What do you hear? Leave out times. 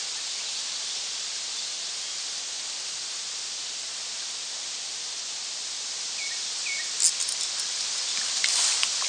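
Steady hiss of a flowing creek, with a small bird giving short paired chirps now and then.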